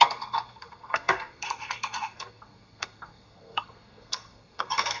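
Steel nuts being worked on a threaded rod with a hand tool: irregular runs of small metal clicks and clinks.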